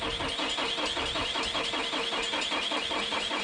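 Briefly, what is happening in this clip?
Landini 8880 tractor's diesel engine being cranked by its starter motor: a steady starter whine with a fast, even chugging of compression strokes.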